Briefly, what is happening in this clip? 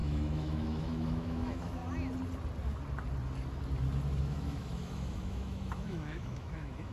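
Wind rumbling on the microphone from a moving bicycle.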